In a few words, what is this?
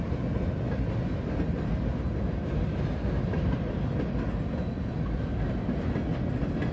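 freight train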